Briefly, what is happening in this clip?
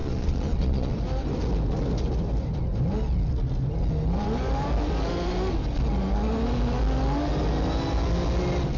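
Rally car engine heard from inside the cabin, accelerating hard: its pitch climbs through each gear and drops at the shifts. A loud low rumble of tyres and body runs underneath.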